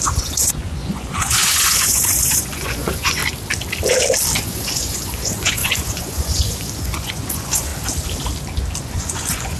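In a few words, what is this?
watering can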